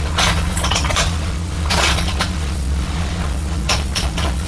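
Makeup items being handled: a scattered series of light clicks and taps, about eight in all, over a steady low electrical hum.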